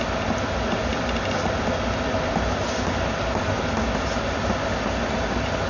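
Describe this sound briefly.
A 0.5 mm mechanical pencil scratching across drawing paper in quick sketching strokes, with small scattered ticks, over a steady low hum.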